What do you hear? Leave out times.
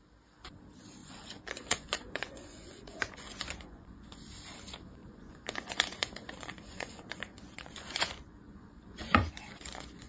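Plastic bags and paper packaging crinkling and rustling as they are handled, pressed flat and folded.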